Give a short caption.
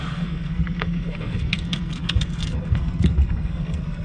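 Outboard motor running steadily at low trolling speed, a constant low hum, with scattered clicks, rattles and a few knocks from fishing gear being handled while a fish is reeled in.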